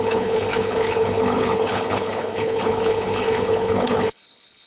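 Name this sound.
mixer motor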